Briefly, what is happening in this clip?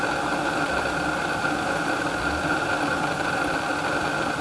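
A steady mechanical hum of several constant tones that does not change.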